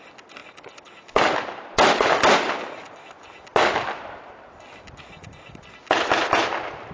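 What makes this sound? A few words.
gunshot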